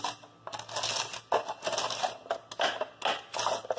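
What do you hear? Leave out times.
Metal spatula sliding under baked sequilhos cookie rings on a paper-lined baking tray: repeated scraping strokes with the baking paper crinkling. The strokes turn shorter later on, with a few light clicks.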